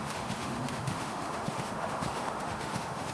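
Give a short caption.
Hoofbeats of a palomino horse cantering under a rider on soft dirt arena footing, an uneven run of dull thuds and clicks.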